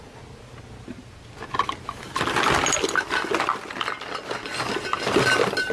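Empty plastic cosmetic bottles, tubes, jars and small boxes clattering and knocking together as a plastic basket full of them is tipped out onto a towel. A dense jumble of clicks and knocks starts about two seconds in and keeps on, with louder bursts near the middle and near the end.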